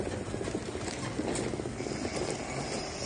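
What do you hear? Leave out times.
Electric bicycle rolling over paving blocks and concrete: a steady low rumble from the tyres and frame.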